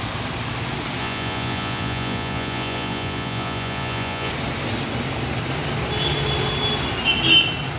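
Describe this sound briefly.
Street traffic: a steady low engine and road rumble, with several short vehicle horn toots.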